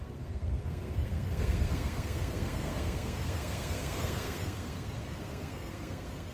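Ocean surf: a big wave breaks and rushes up the shore. The surge builds over the first two seconds, its hiss crests about four seconds in and then fades, over a steady low rumble.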